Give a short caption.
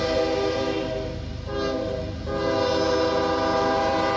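Freight locomotive air horn blowing the grade-crossing signal, long, long, short, long, over the steady rumble of the train's wheels on the rails.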